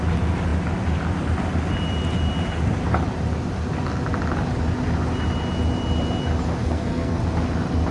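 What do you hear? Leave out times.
Engine of a heavy multi-axle modular transporter running steadily at low speed as the load rolls past.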